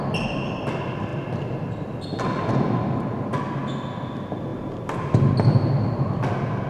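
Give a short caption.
Real tennis rally.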